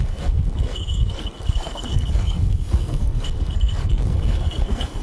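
Strong wind buffeting the microphone, with the small bite-alarm bells on the fishing rods jingling on and off several times.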